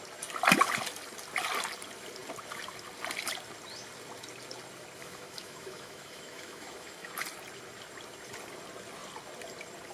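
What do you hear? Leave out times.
Shallow stream water trickling steadily while hands grope and splash in it to catch fish.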